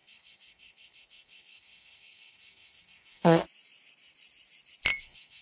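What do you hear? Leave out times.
A steady, finely pulsing high-pitched insect chorus, broken by dubbed comic body noises.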